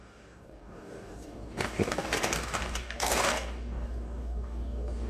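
A plastic bag of shredded lettuce crinkling and rustling as it is handled, starting about one and a half seconds in, with a louder rustle a little past the middle.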